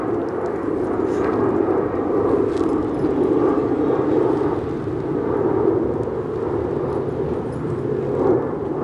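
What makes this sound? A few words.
engine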